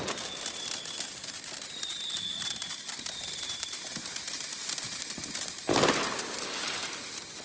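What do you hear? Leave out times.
Consumer firework fountain spraying sparks with a steady, dense crackle and small aerial bursts popping.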